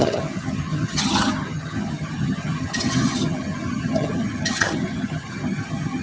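Water spinach stir-fry bubbling in a wok full of cooking liquid, while a metal spatula stirs and scrapes against the wok several times.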